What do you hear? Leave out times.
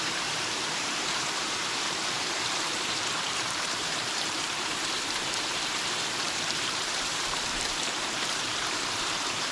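Water rushing steadily in an irrigation channel that is running high after heavy rain.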